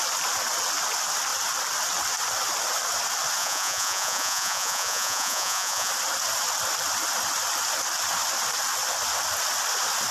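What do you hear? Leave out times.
Steady rain falling on the broad leaves of banana plants and trees and on leaf litter below, an even hiss with no breaks.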